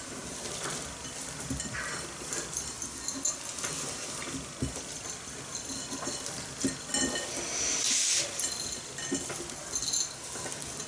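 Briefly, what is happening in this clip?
Chopped nuts rustling and clicking against a plate as date-paste balls are rolled in them by hand: scattered small ticks and crackles.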